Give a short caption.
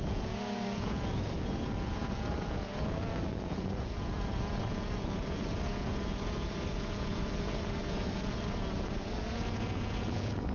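Electric motor and propeller of a small foam delta-wing RC plane in flight: a buzzing whine that keeps rising and falling in pitch as the throttle changes and the plane passes.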